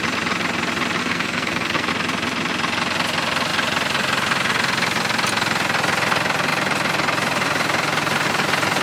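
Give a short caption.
Motor-driven sprayer pump running steadily, with the hiss of paint spraying from a hand lance.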